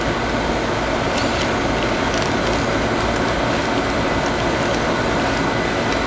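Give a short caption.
Electric motor and gear drivetrain of an Axial-based RC rock crawler whining steadily as it crawls up a wooden plank and over rocks, with scattered clicks of tyres and chassis on wood and stone.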